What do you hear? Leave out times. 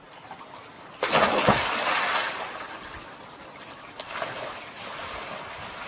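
A child jumps into a swimming pool.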